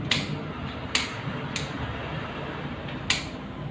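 Dog nail clippers cutting a dog's toenails: four sharp snips, unevenly spaced.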